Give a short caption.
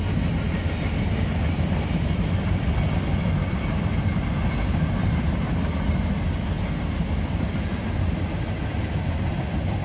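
Freight cars of a mixed freight train, mostly tank cars and covered hoppers, rolling past at speed.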